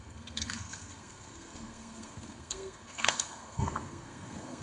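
Paper instruction leaflet being handled and unfolded: a few short crackles of paper, the sharpest a little past three seconds in, with a soft knock just after.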